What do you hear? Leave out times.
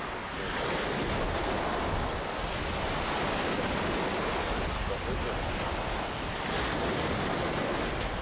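Wind buffeting the microphone over the steady wash of sea waves breaking on a shingle beach.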